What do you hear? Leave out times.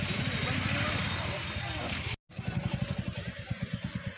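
Busy outdoor crowd chatter mixed with vehicle noise.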